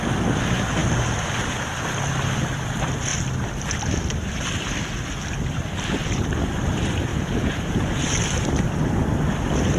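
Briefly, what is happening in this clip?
Steady wind buffeting the microphone, with water splashing and lapping as a boat moves through choppy water.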